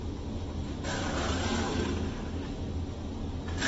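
Soft scraping from about a second in to near the end, as drips of wet acrylic paint are wiped off the edge of a tilted canvas, over a steady low hum.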